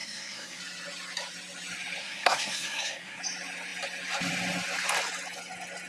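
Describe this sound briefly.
Steel spatula clinking and scraping against a non-stick frying pan while potato and vegetable pieces are stirred into curry gravy.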